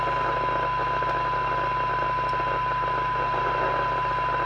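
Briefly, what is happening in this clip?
Steady test tone from the President Walker ASC FM CB radio's receiver, half buried in even receiver hiss. The signal generator is turned down to a weak signal near the set's sensitivity limit, which is how the receiver coils are peaked for best SINAD.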